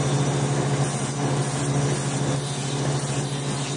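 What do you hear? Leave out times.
Small bench-mounted circular saw running with a steady hum while slate strips are fed through the blade and cut into slate pencils, with a continuous hiss of stone being cut.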